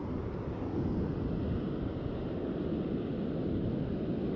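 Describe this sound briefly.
Steady wind buffeting an action camera's microphone, with ocean surf breaking behind it.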